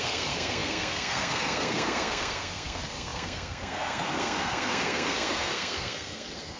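Small waves washing onto a sandy beach, breaking in the shallows and running up the sand. The wash swells and fades, loudest about two seconds in, with another swell around the middle.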